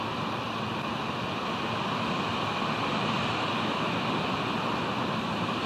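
Steady rushing noise of wind and ocean surf on an outdoor nest-camera microphone.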